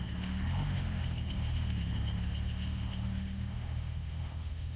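Outdoor insect chorus: a steady high buzzing with a rapid chirping trill of about eight chirps a second that fades out after about three seconds, over a low humming drone that rises briefly in pitch about a second in.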